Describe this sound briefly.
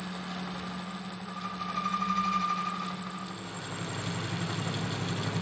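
Metal lathe turning a steel truck axle shaft, the cutting tool taking a cut across the welded repair and throwing off curling chips. A steady low hum comes from the lathe's drive, with a thin high whine.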